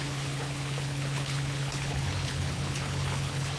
Münsing, Deutschland - Münsing - rain and church bell at night
Münsing - rain and church bell. [I used the Hi-MD recorder Sony MZ-NH900 with external microphone Beyerdynamic MCE 82]
Münsing, Germany, 14 May